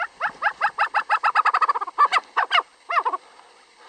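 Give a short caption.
Snowcock calling: a series of rising notes that speed up into a rapid run.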